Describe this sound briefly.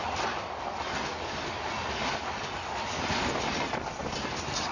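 Diesel train with an ALCo WDM3A locomotive: the engine rumbles as it runs.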